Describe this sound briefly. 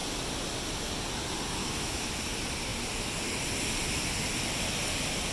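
Tar River pouring over a dam spillway and churning through rocky rapids.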